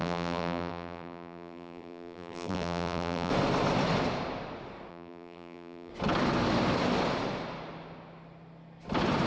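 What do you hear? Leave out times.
Earthquake shake-table test rig running, with a stone veneer wall clamped in its steel frame.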